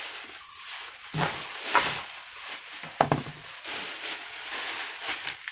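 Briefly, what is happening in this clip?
Plastic bag rustling and crinkling as it is handled and pulled off a table fan's motor and base.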